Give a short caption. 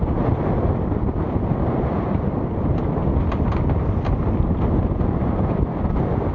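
Steady wind noise buffeting the microphone on the deck of a trimaran under sail, over the rush of water along the hulls.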